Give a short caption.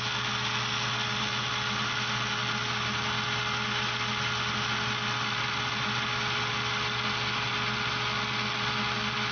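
Countertop blender motor running at a steady, unchanging pitch while melted butter is slowly poured in to emulsify a butter sauce.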